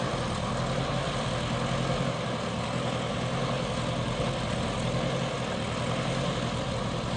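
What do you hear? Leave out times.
Schweizer 300C helicopter's four-cylinder Lycoming piston engine running steadily at idle on the ground, its main rotor turning slowly.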